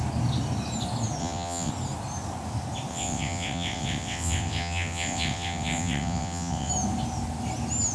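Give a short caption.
Outdoor ambience of birds chirping.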